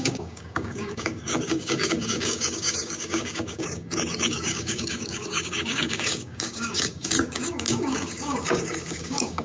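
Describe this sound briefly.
A screwdriver tip scraping rust and caked grime off a rusty metal gearbox housing, in irregular scratchy strokes with a few sharp clicks of metal on metal.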